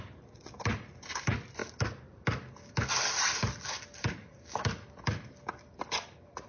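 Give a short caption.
A basketball dribbled on a concrete driveway.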